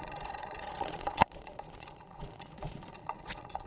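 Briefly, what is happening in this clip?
Specialized Langster fixed-gear bicycle being ridden: steady chain-and-drivetrain running noise and tyre rumble, heard up close through a camera mounted on the frame.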